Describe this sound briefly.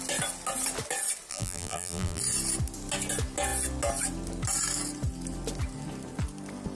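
Beaten egg mixture frying in hot coconut oil in a metal pan, sizzling on and off, while a spoon scrapes and taps against the pan many times as the egg is spread out.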